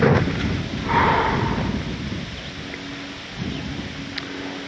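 A winded hiker breathing hard during a rest stop, loudest at the start, with a faint steady low hum in the later seconds.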